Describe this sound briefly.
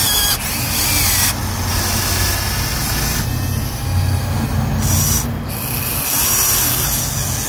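Huina 1580 RC excavator's small electric motors and gears running as the boom, arm and bucket move, with a whine that rises and falls in pitch and the bucket scraping through gravel.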